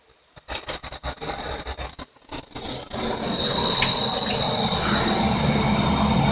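Bathroom faucet running a thin stream of water into the sink, a steady trickle that sets in about three seconds in, after a few scattered faint taps.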